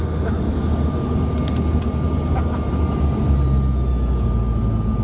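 Cabin noise of a CRJ-700 regional jet with its CF34 turbofan engines running: a steady low rumble under a thin, steady high whine, with a few faint ticks.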